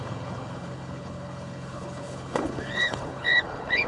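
A boat's motor runs with a steady low hum, then cuts off suddenly about two and a half seconds in. Birds then call in short, clear chirps that rise and fall, roughly two a second.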